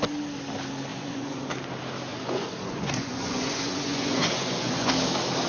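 Sea-Doo RXT personal watercraft engine running with a steady hum whose pitch shifts up and down in steps, over wind and water hiss. It is muffled by the plastic bag around the phone, with a few scattered clicks.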